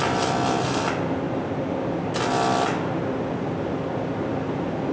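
Two short bursts of a pulsed MIG welding arc on thin aluminum, the first about a second long and the second about half a second, each a buzzing crackle, from a Lincoln Power MIG 350MP push-pull gun in pulse-on-pulse mode. A steady low hum runs beneath them.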